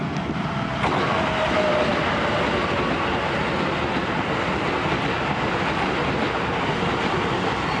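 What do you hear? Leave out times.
Shin-Keisei N800 series electric train passing at close range.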